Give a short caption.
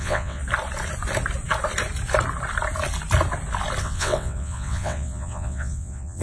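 Soapy water sloshing and splashing in a sink as hands scrub a wet baby monkey, with many small splashes and rubbing sounds.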